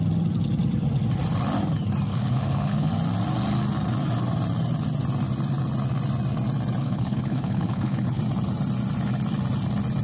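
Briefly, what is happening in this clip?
Fuel-injected top alcohol dragster engine idling steadily at high volume.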